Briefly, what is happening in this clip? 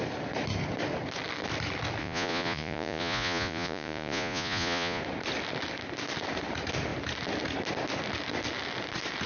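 Fireworks going off without a break: a dense, rapid crackle of many small bangs and cracks, like firecrackers or a crackling battery.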